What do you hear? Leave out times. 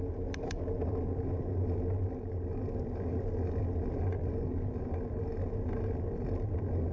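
Bicycle ride recorded on a bike-mounted action camera: a steady rush of wind on the microphone and rolling rumble from the bike on a paved path.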